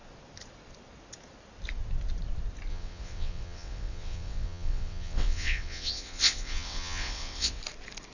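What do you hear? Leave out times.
Sparse small crunches and clicks of someone eating.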